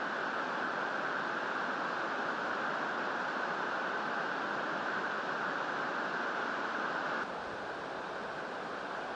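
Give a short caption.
Steady rush of water from the mountain river and waterfall in the gorge.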